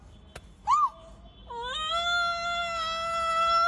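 A woman's voice gives a short rising-and-falling yelp about a second in. From a little before the middle it turns into a long, high, steady wailing cry.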